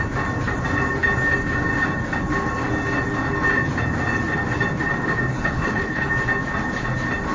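Working windmill machinery running inside the mill: a steady rumble and rattle from its turning shafts and gearing, with a steady high whine over it.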